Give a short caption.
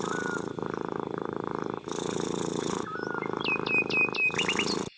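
Domestic cat purring steadily and loudly, close up, with a brief break at each breath.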